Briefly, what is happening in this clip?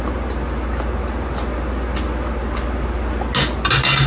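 Metal spoon and fork tapping and clinking against a dinner plate: a few faint taps.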